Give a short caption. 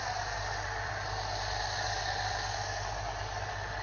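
Pressure-washer foam cannon spraying snow foam onto a car.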